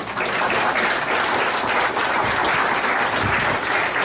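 Congregation applauding, the clapping building over the first second and then holding steady.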